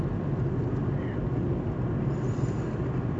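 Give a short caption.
Steady car cabin noise while driving: a low engine and road hum with no sudden events.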